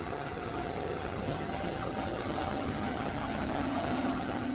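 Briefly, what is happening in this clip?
Shizuoka Railway 1000 series chopper-controlled electric train pulling out: a steady high electrical tone.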